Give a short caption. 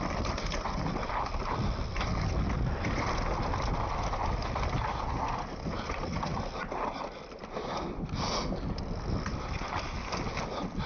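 Mountain bike descending a rocky dirt trail at speed: tyres crunching over dirt and stones, with the bike rattling and knocking over bumps and rocks.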